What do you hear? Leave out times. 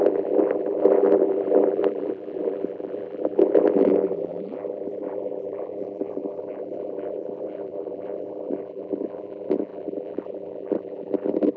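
Portable fetal Doppler ultrasound unit's speaker output: a loud rushing noise broken by many clicks and scrapes as the gel-covered probe is moved over a pregnant Airedale terrier's belly, searching for a puppy's heartbeat.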